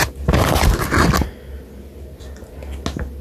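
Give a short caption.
Irregular crinkling and crunching of plastic being handled, in several short spells.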